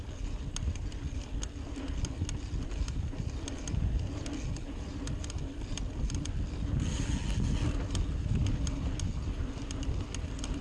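Trek Fuel EX full-suspension mountain bike rolling along a dirt singletrack: a steady low rumble from the tyres on the dirt, with frequent sharp rattles and clicks from the bike. A brief hiss comes about six and a half seconds in.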